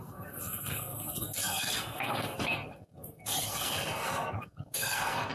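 Metal spatula scraping and stirring in a nonstick kadai of mutton and potato curry thinned with hot water, in several bursts with short pauses and a sharp clink near the end.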